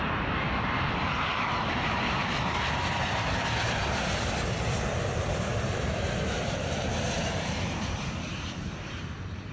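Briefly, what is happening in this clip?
Jet airliners on their landing approach passing low overhead.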